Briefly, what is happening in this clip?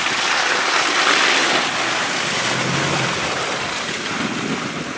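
Four-wheel-drive off-road vehicle engines running through mud and snow, with wind noise on the microphone.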